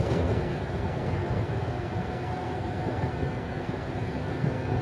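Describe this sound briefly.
Interior running sound of a JR 103 series electric commuter train: the MT55 traction motors of the adjoining motor car give a steady whine over the rumble of the wheels on the rails. A few rail-joint clacks come through.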